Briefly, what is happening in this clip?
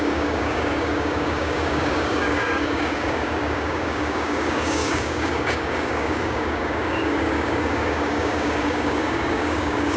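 Engine of a rail-mounted tie crane running steadily with a constant hum. A few sharp knocks sound at scattered moments.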